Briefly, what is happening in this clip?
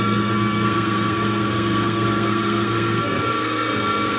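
Novakon NM200 CNC mill spindle starting up.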